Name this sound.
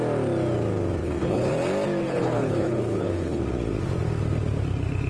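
car exhaust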